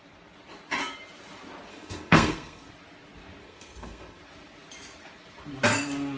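Kitchen cupboards and drawers being opened and shut while someone rummages, giving a few separate knocks, the sharpest about two seconds in.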